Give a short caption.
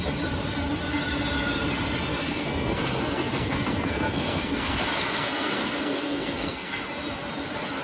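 Empty intermodal double-stack well cars of a freight train rolling past close below, a steady rumble and clatter of wheels on rail with thin high squealing tones from the wheels.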